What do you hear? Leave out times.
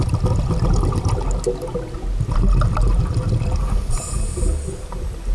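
Underwater sound of scuba diving.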